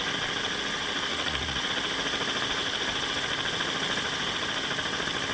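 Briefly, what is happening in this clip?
Steady hum of the camera aircraft's rotors and motors, with a constant whine over a noisy rush and no change in pitch.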